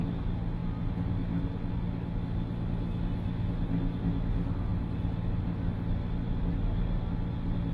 Zhongli Station - On the platform
Noise air conditioning unit, Mobile voice, Sound broadcasting station, By train arrived and the exerciseSony, PCM D50 + Soundman OKM II
Zhongli City, Taoyuan County, Taiwan, 16 September 2013, 15:51